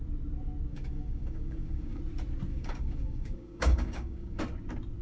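A bedroom door being opened, with scattered light taps and clicks and one loud thud about four seconds in, over a steady low hum.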